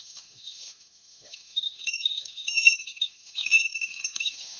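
Small metal falconry bell on a goshawk jingling as the hawk shifts on its kill, ringing in short spells that are loudest around three and four seconds in.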